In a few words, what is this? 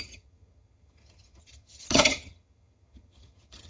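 pouring liquid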